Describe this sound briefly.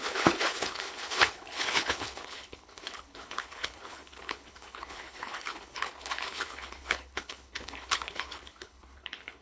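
Plastic courier mailer bag being opened and handled.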